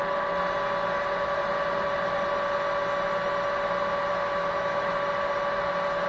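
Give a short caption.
Metal lathe running at a steady speed, its spindle and gear train giving a constant whine of several tones as the carriage feeds the tool along the shaft.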